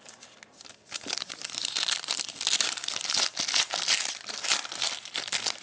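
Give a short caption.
Foil wrapper of a 2011 Elite Extra Edition baseball card pack crinkling as hands tear it open and peel it off the cards.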